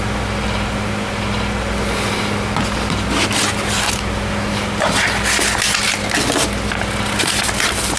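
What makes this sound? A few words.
packaging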